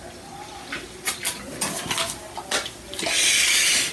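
A person drinking juice from a bottle, with several small gulping clicks as she swallows, then a loud breath out near the end.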